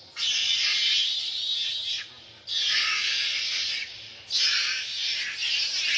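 Macaque screaming in three long, shrill bouts with short breaks between them, the distress calls of a monkey under attack.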